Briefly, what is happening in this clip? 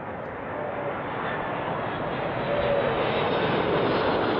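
Twin-engine jet airliner on landing approach passing low overhead.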